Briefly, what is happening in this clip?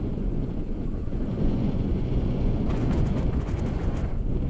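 Wind rushing over the camera microphone of a tandem paraglider in flight: a continuous low rumbling buffet that rises and falls in strength.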